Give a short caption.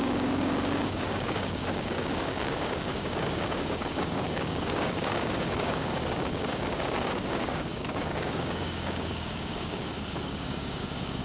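Harley-Davidson Night Train's V-twin engine, bored out to 103 cubic inches with a Stage II big bore kit, running under way, with heavy wind noise on the microphone.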